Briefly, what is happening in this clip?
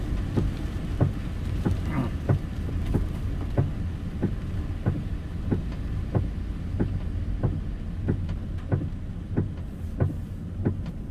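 Steady low rumble of a car heard from inside the cabin.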